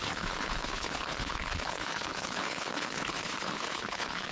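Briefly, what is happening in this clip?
Steady rain falling, an even hiss of drops that keeps up without a break.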